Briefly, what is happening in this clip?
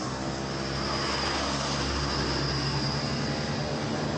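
City tram running, heard from inside the car: electric traction motors whine at a slowly changing pitch over the steady rumble of wheels on rails.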